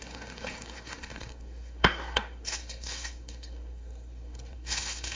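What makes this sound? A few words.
packaging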